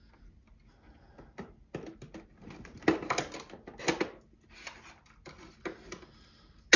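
Plastic cassette tapes and their cases being handled: a scattered series of clacks and rattles, the loudest about six and a half seconds in.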